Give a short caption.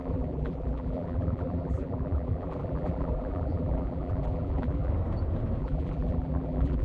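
Coach bus driving at highway speed, heard from the driver's cab: a steady drone of engine and road noise with a constant hum running through it.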